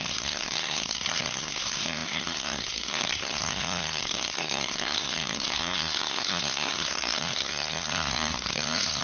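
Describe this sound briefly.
MIG (wire-feed) welding arc running continuously as a bead is laid on steel tubing.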